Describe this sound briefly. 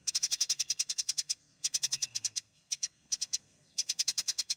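Eurasian tree sparrows chattering harshly.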